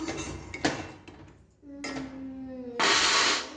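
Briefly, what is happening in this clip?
Roasted peanuts scooped out of a metal kadai with a steel slotted spoon and tipped onto a steel plate, making metal clinks and knocks.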